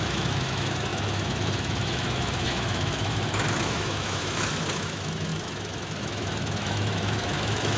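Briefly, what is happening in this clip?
Fiat 640 tractor's four-cylinder diesel engine running steadily under load as it pulls a heavily loaded sugarcane trolley.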